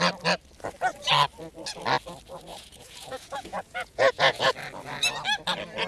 Ottignies-Louvain-la-Neuve, Belgique - Starved geese
Because of heat wave, geese are famished. Birds are herbivorous, the grass is completely yellow and burned. A lady is giving grass pellets. It makes birds becoming completely crazy. I specify that a bird is taking a dump on a microphone on 2:50 mn !
Ottignies-Louvain-la-Neuve, Belgium, August 2018